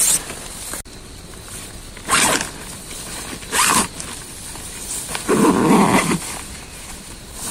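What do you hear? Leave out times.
About five short, quiet rasping strokes spaced irregularly.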